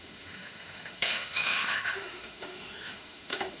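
Metal spatula scraping and clanking against a metal kadai as frying ivy gourd and potato pieces are stirred, over a light sizzle. The loudest scraping comes a little over a second in, with a sharp clink near the end.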